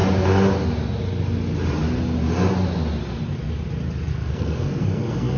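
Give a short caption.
A car engine revving, its pitch rising and falling.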